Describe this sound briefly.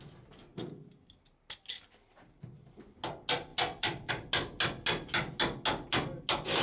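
Sheet-metal duct being worked with hand tools to fold over and seat a drive cleat.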